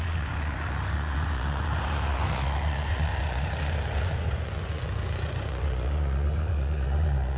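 Piston engine and propeller of a Cub-type light plane flying low past, a steady drone whose higher tone falls slightly from about two and a half seconds in as it passes and moves away.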